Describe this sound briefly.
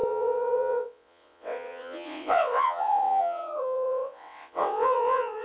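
Jack Russell terrier howling: four long howls with short breaks between.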